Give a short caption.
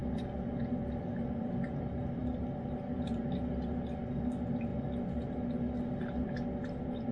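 A cat chewing and licking soft wet cat food, heard as many small wet clicks, over a steady low hum.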